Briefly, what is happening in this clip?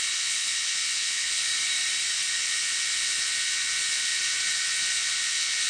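Benchtop table saw running, a steady high whine over hiss.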